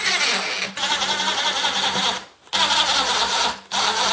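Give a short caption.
Cordless impact driver running in several short runs with brief pauses between, driving coarse-thread screws into a plastic handle clamp.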